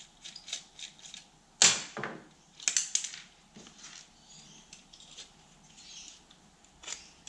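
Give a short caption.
Small clicks, scrapes and knocks of a screwdriver and plastic parts being handled as an electric flyswatter's battery handle is unscrewed and its casing pulled apart.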